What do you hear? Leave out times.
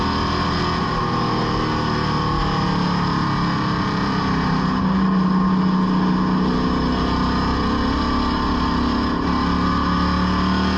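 Superstock stock car engine at racing speed, heard from inside the cockpit, its pitch falling and rising several times through the laps.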